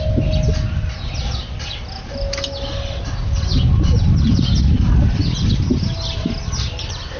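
Birds chirping in the background over a low rumble of handling noise, with a few faint clicks as hands work a halogen fog lamp bulb and its wiring connector loose in a car's engine bay.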